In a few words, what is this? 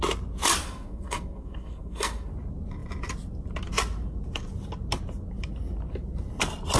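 rifle action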